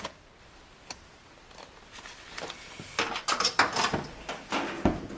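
Multimeter's rotary selector dial clicking as it is turned to the 700-volt AC range, then a run of plastic clicks and clatter as the meter and its test leads are handled.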